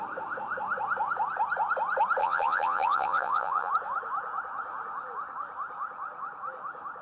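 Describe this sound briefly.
Police escort siren in yelp mode.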